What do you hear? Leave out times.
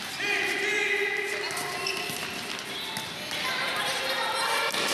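Raised voices of players and onlookers calling out during an indoor futsal match, with occasional sharp thuds of the ball being kicked and bouncing on the hard court.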